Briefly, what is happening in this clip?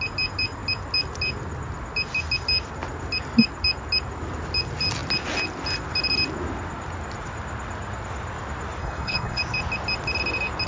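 Metal detector beeping over a buried metal target: runs of short, high beeps.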